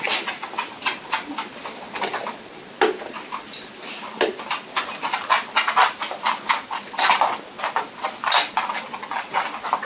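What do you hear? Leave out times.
Irregular light clicks and patter of a Shiba Inu puppy's and an adult Shiba's claws on a wood-laminate floor as they move about.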